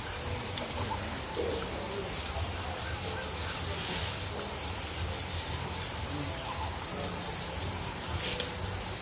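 Steady chorus of insects with a fast pulsed cricket trill about half a second in and again near the end, over a low background rumble, with two faint clicks midway.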